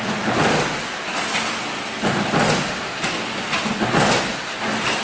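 Aluminium sheet coil feeding through a factory coil feeder's rollers: a steady low hum with a noisy mechanical surge about every second or so, as the line cycles.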